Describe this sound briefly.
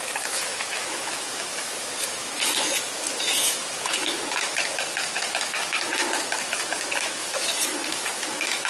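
A stir stick ticking and scraping against the wall of a small plastic cup while acrylic paint is mixed in it.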